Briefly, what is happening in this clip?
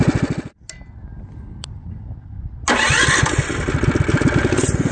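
DuroMax XP7HPE 212cc single-cylinder engine running with a fast, even firing beat.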